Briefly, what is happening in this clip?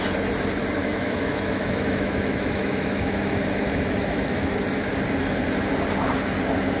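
Bobcat compact track loader's diesel engine running steadily as the machine drives its pallet forks under a heavy oak log and takes its weight.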